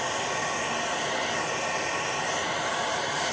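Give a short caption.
A corded household vacuum cleaner switches on and runs steadily, air rushing into its metal suction tube as it sucks dust out of a cordless vacuum's filter.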